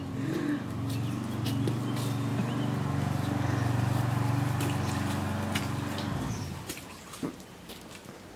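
A motor runs steadily with a low hum and stops about six and a half seconds in. Near the end there is a light splash as rubber toy ducks land in a water-filled plastic paddling pool.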